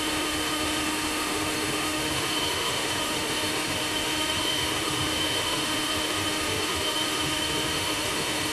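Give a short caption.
Sunbeam Mixmaster stand mixer running, its beaters whipping cream in a glass bowl.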